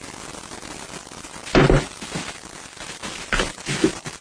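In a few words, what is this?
knocking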